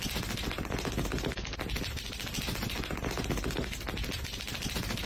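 A dachshund shaking its head fast and repeatedly, its ears flapping in a rapid, continuous rattle that stops suddenly near the end.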